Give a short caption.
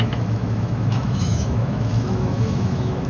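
Steel teppanyaki spatulas clinking and scraping on a steel flat-top griddle as the chef handles a block of beef, a few sharp metal clicks over a steady low hum.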